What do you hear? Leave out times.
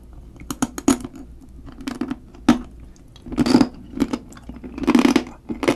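Close-miked chewing of spicy marinated raw crab (yangnyeom-gejang), the shell cracking between the teeth in sharp, irregular crunches.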